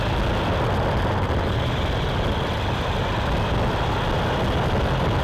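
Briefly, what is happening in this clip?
Racing truck's engine running on track, heard from an onboard camera in the cockpit: a loud, steady drone with little change in pitch.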